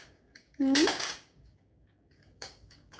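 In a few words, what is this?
plastic toys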